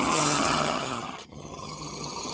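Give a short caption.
Leopard growling in three long, rough calls.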